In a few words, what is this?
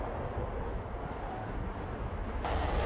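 jet engine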